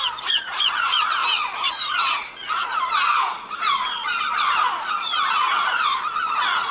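A flock of birds calling all at once: a dense chorus of short, overlapping calls with no break, dipping briefly about two and a half and three and a half seconds in.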